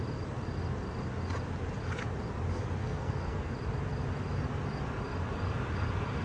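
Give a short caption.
Honey bees buzzing around an open hive, a steady hum.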